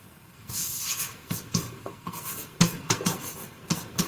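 Chalk writing on a blackboard: a quick run of scratchy strokes and taps, starting under a second in.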